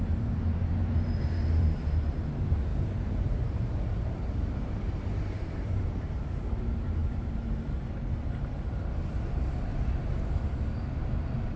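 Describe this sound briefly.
Steady low rumble of a moving vehicle.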